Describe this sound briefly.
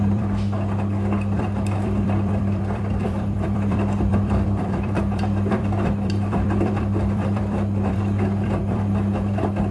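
Front-loading washing machine running its wash tumble: a steady motor hum, with the clothes swishing and many small knocks inside the drum.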